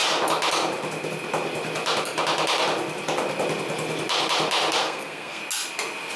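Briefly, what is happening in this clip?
Two metal spatulas rapidly chopping and scraping ice cream on the steel cold plate of a rolled-ice-cream machine: a fast clatter of metal taps in bursts.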